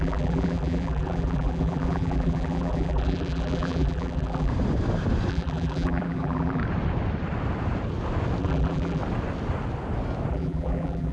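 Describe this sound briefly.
Airflow buffeting the microphone of a camera worn by a paraglider pilot in flight: steady, deep wind noise.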